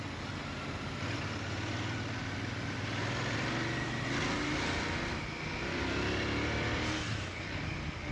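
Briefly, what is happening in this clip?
Royal Enfield Interceptor 650's 648 cc parallel-twin running through its stock exhaust, heard from the saddle while riding in city traffic.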